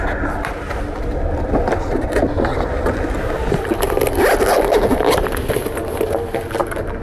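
Zipper of a hard-shell TROIKA organizer case being pulled, along with handling scrapes and small clicks. The loudest stretch of scratchy zipping comes about halfway through.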